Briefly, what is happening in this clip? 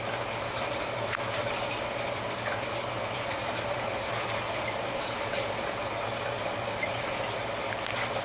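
Steady bubbling of a rigid airline in a small glass larval-rearing kreisel, with a low hum underneath and a few sharp clicks.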